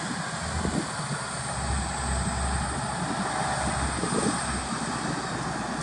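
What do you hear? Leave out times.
Massey Ferguson 7720 tractor's six-cylinder diesel engine running steadily under load while pulling a plough through the soil.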